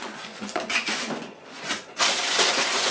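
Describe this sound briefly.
Tissue paper rustling and crinkling as it is handled and pulled aside in a cardboard shoe box, with a couple of sharp knocks from the box.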